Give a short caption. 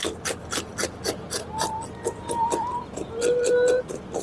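Small serrated knife scraping the scales off a black sea bass on a plastic cutting board.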